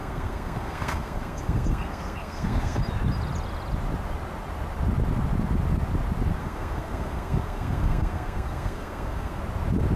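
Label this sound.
wind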